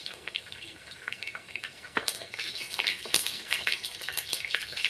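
Mustard and fenugreek seeds sizzling and popping in hot oil in a clay pot: a steady hiss with sharp crackles that come thicker after about two seconds as the seeds start to splutter in the tempering.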